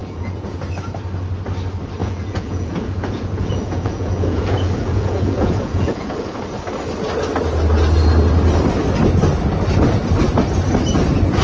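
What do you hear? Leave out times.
Passenger excursion train rolling along the track, heard from aboard.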